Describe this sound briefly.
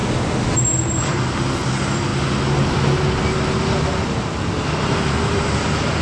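Steady engine hum and road noise heard from inside a moving bus in city traffic, with people's voices in the background.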